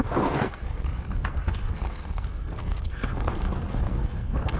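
YT Capra enduro mountain bike descending a loose, stony dirt trail: steady wind rumble on the action camera's microphone, with scattered clicks and knocks from the tyres on gravel and the bike rattling over the bumps.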